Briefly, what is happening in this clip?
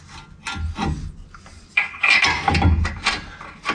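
Irregular metal scraping and clicking as a brake caliper bolt is jiggled against the caliper and its bracket by hand, feeling for the thread before it catches.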